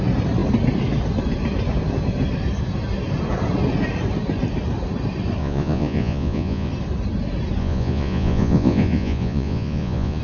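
Open-top coal hopper cars of a CSX freight train rolling past close by: steel wheels running on the rails in a steady rumble and clatter.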